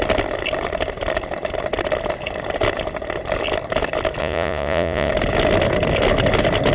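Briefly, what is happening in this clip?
Ride noise from a camera mounted on a mountain bike rolling along a dirt forest trail: a continuous rushing rumble with many small rattling clicks from the bumps of the ride.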